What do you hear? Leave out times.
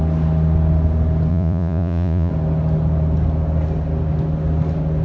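Steady low machine hum, like an idling engine or motor, holding a few constant tones without change.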